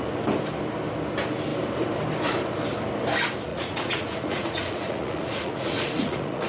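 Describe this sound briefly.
Bubble wrap crinkling and rustling as it is picked at and peeled off a packed appliance part, with irregular rubs and scrapes. A steady mechanical hum runs underneath.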